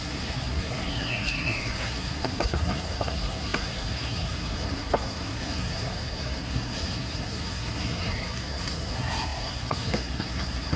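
Steady high-pitched drone of insects, with a few sharp clicks and a couple of short chirps, one near the start and one about nine and a half seconds in.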